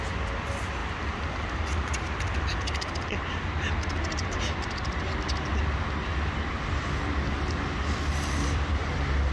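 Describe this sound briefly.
Steady low rumble of road traffic, with a few faint clicks and taps scattered through it.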